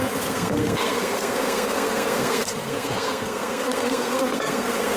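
Honeybees buzzing steadily around an opened hive, a low continuous drone, with a few light knocks as the wooden super frames are handled.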